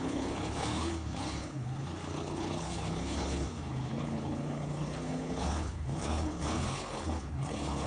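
Wildcat side-by-side UTV engines working on a rocky trail climb, revving up and dropping back in short throttle blips as the machines crawl over the obstacle.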